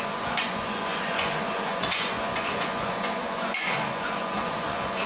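Steel suspension bracket and frame tubing being handled and fitted together, giving a handful of sharp metal clicks and knocks, the loudest about one and a half and three and a half seconds in, over a steady shop hum.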